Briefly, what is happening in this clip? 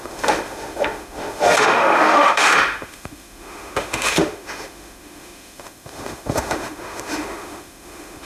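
Cotton fabric rustling and being handled as it is taken off a plastic embroidery hoop, with scattered small clicks and knocks.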